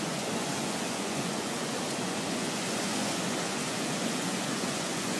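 Ocean surf breaking offshore and washing up the sand, a steady, even rush of noise with no single wave crash standing out.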